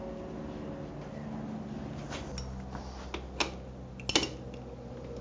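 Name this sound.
ratchet wrench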